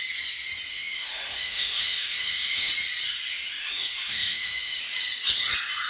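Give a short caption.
Dense chorus of many caged pet birds, parrots among them, chirping and squawking at once, high-pitched and steady.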